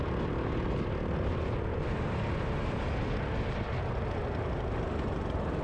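Go-kart engine running hard, its pitch dropping in the middle and then climbing again, over a steady rushing rumble.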